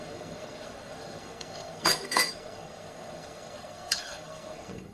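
Metal spoons clinking against soup bowls during eating: two quick clinks about two seconds in, then one more about four seconds in.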